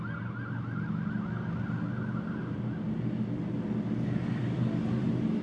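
Emergency vehicle siren in a fast yelp, about three or four sweeps a second, fading out about halfway through, over a steady low engine hum.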